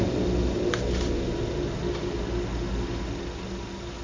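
Fine-tip Micron pen drawing a line on paper, faint, over a low steady hum, with one small tick about a second in.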